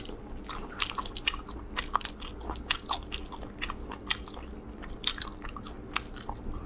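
Close-miked eating of spicy snails: irregular wet clicks and smacks of chewing and of the meat being pulled from the shells by hand.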